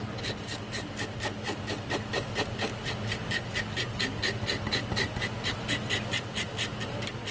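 Metal-toothed fish scaler scraping the scales off a red grouper in quick, even strokes, about four a second, over a steady low hum.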